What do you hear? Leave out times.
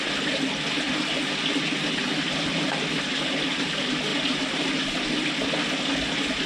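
Red fox crunching dry food from a steel bowl: faint scattered crunches and clicks over a steady hiss like running water.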